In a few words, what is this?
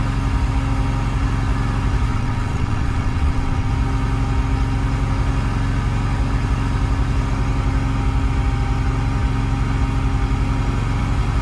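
generator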